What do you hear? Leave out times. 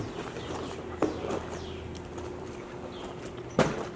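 A few sharp knocks and clicks as tools and boxes are handled in the back of a work van, over steady outdoor background noise with a faint hum.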